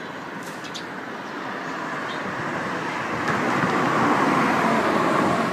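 A road vehicle passing by: its tyre and engine noise swells from about one and a half seconds in, is loudest around the middle, and fades away near the end. A few faint bird chirps come about half a second in.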